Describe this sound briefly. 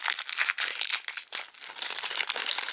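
Foil wrapper of a Topps Finest baseball card pack being torn open and crinkled by hand.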